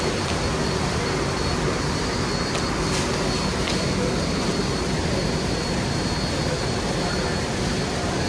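Singapore MRT Downtown Line train running, heard from inside the carriage: a steady rumble of wheels on rail with a faint high whine and a few light clicks.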